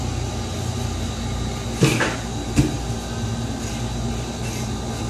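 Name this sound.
table knock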